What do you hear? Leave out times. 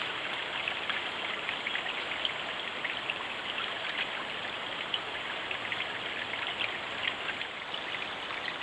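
Shallow creek trickling over its bed, a steady soft rush of water picked up by a trail camera's microphone, with a few faint ticks.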